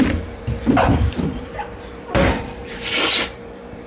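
Kitchen cupboard being rummaged through: a few knocks and bumps of the cabinet and items inside, the loudest a sharp clack a little over two seconds in, then a brief rustle of a plastic package.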